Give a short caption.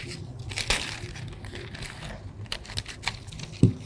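Scissors snipping through tracing paper, with the paper rustling between short cuts as a curved line is cut out.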